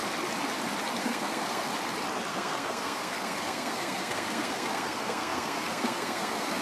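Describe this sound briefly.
Creek water rushing steadily over a small falls and riffle.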